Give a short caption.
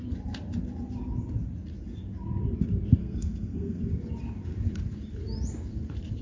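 Sheet of paper being folded and creased by hand, with soft crinkles and small taps, over a low steady background rumble. Birds chirp in the background.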